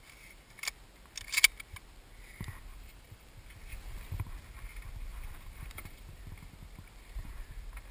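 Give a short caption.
Handling noise from a scoped hunting rifle being lifted out of an open Jeep.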